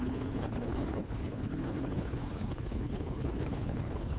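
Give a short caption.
Benelli TRK 702's parallel-twin engine pulling away.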